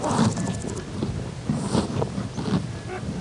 Corte, France - Lavu di Ninu
Sounds of a cow grazing near the Lake Nino, one of Corsica's most stunning mountain lake, accompanied by the bells of a herd of goats, cawing crows and flying-by insects.
Recorded on a Sound Devices MixPre-6 with a pair of Uši Pro / AB stereo setup.